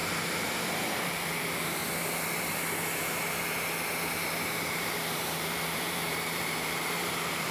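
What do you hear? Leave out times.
Pressure washer running, a steady motor hum under the hiss of its water jet, as it rinses mud and grit off a car's paint. It starts and cuts off abruptly.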